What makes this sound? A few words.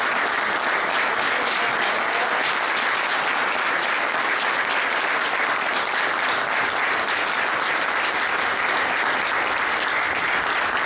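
applause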